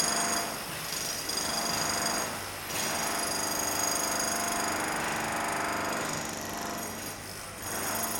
Knokke-Heist, Belgique - Construction site
Very heavy works in a construction site. All the coast is concreted. Nearly all buildings, coming from the seventies, have the same problems. This explains there's a lot of renovation works in the same time.